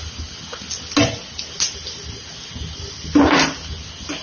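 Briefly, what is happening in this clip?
Perforated metal spatula clinking and scraping against a frying pan as bread cubes frying in oil are stirred.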